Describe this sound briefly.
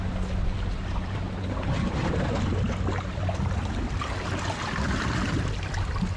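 Sea water washing and surging against the shore, with wind on the microphone and a steady low motor hum underneath.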